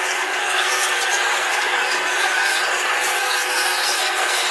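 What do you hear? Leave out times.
Motor drive of a slowly rotating viewing platform, squealing and rubbing steadily as it turns, with a few faint clicks.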